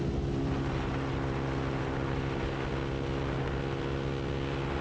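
Bajaj Pulsar NS motorcycle's single-cylinder engine and loud exhaust while riding at a steady throttle, the note holding at one even pitch.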